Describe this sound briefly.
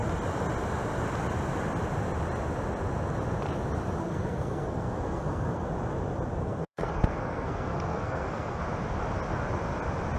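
Steady roar of heavy surf from large breaking waves and rolling whitewater, a constant rushing noise.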